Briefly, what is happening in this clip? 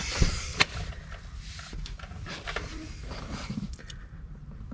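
STM primary clutch being turned by hand on the crankshaft taper with valve lapping compound between the tapers: a scraping noise as the two tapers are lapped to mate.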